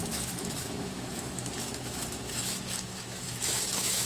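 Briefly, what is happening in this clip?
Crinkly paper sandwich wrapper rustling in the hands while a bite is chewed.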